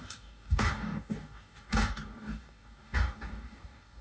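Metal crutches striking the floor in a walking rhythm: three sharp knocks about a second apart, with lighter clicks between them.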